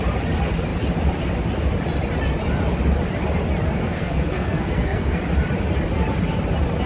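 Steady city street noise heard from the open top deck of a tour bus: a constant low rumble of traffic and engine under a babble of crowd voices.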